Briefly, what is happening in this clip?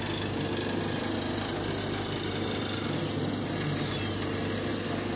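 Laser cutter running while it cuts a sheet of foam: a steady mechanical hum and whir from the machine, unchanging throughout.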